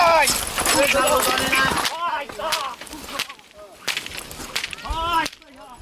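Men shouting loudly at a pair of draft horses as they haul a log on a sled, then, after a sudden drop in level about two seconds in, fainter shouts broken by a series of sharp cracks roughly every half second to second.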